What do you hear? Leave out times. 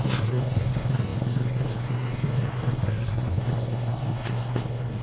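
Insects droning outdoors with one steady, unbroken high-pitched whine, over a low rumble.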